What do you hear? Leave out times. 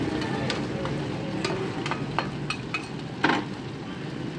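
Bột chiên cubes and eggs sizzling in oil on a large round frying pan.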